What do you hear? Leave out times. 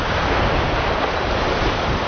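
Wind buffeting the microphone with a steady low rumble, over surf washing against the jetty rocks.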